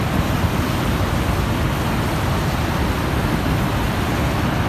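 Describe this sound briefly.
Niagara Falls rushing.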